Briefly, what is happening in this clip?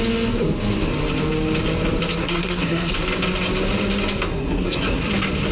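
Race car engine heard from inside the stripped, caged cabin, running hard at high revs.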